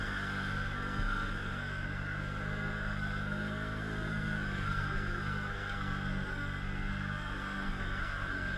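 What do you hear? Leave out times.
Quad bike (ATV) engine running under load as it ploughs through mud and puddles, its pitch rising and falling gently with the throttle.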